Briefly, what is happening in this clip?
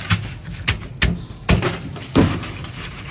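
Crushed ice being scooped and spread by hand over a plate.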